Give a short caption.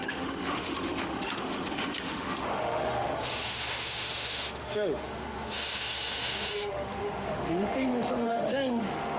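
A vehicle engine idling steadily.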